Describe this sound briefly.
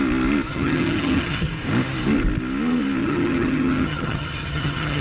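Sport quad engine heard on board while racing on a dirt motocross track, revving up and falling back again and again as the throttle is worked, with scattered knocks and rattles from the rough ground.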